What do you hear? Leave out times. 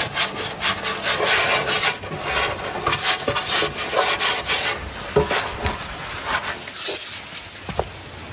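Hand smearing oil around a metal baking tin to grease it, a quick, irregular, wet rubbing, with a few knocks of the tin on the wooden bench, the sharpest one late on.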